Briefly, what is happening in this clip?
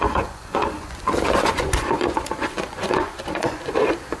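Hands handling and wiping a plastic scooter front fender on a workbench: rubbing and scraping of plastic and cloth with many light clicks and knocks of plastic and small tools, in separate stretches with quieter gaps.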